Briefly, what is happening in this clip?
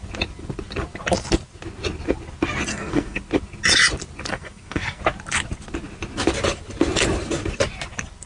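Close-miked chewing and mouth sounds of someone eating fried instant noodles and oden, a steady run of small wet clicks.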